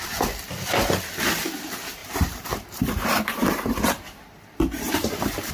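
Plastic packaging bags crinkling and rustling as hands handle them in a cardboard box, with a few sharper crackles and knocks, the loudest about half a second in.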